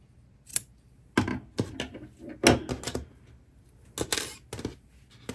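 Scissors snipping through the ends of a yarn tassel: a series of short, sharp cuts spread over several seconds as the tassel is trimmed even.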